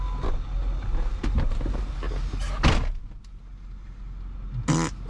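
Vehicle engine running with a steady low rumble, with scattered knocks and clunks. A short steady beep comes about a second into it, and a loud thump about two and a half seconds in.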